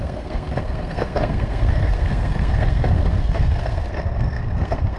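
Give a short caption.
Road bike rolling over a cobbled street: the tyres drum on the stones and the bike rattles continuously, with a low rumble underneath.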